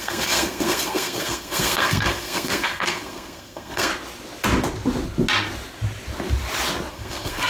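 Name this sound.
hockey ball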